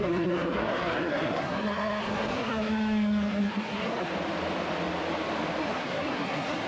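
Super farm class pulling tractor's turbocharged diesel engine running hard under load as it pulls the sled. A high whine rises about two seconds in and then holds steady over the engine noise.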